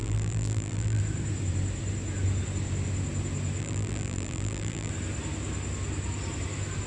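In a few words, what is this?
engine rumble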